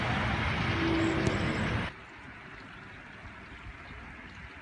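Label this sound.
wind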